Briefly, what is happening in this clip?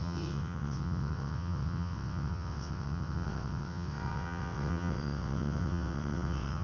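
Steady engine and road rumble heard from inside a moving bus.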